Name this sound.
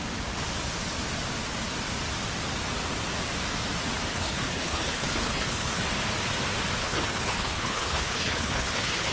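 waterfall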